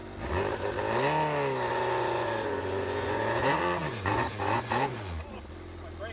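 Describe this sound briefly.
Yamaha snowmobile engine revving.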